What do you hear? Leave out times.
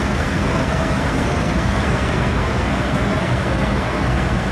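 Steady background rumble and hiss with a faint low hum, unchanging throughout and with no distinct events.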